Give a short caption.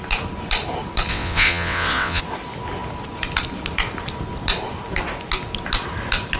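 Spoon clinking against a glass mixing bowl while stirring a thick mix of sour cream and sweetened condensed milk.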